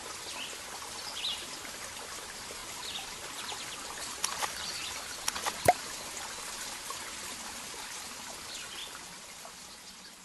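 Steadily trickling, flowing water with scattered bird chirps, fading out near the end. One sharp, loud click about six seconds in.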